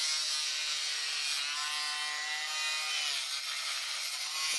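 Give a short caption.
Angle grinder with a cut-off disc cutting through the metal of a hard drive, a loud steady grind whose pitch wavers as the disc bites and the load changes.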